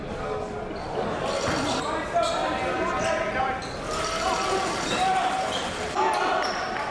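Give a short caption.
Live sound of a basketball game in a gymnasium: a basketball bouncing on the hardwood court among players' and spectators' voices, all echoing in the large hall.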